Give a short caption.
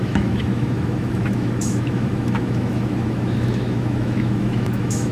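Metal utensils clicking and tapping against a plate as food is laid onto a tortilla.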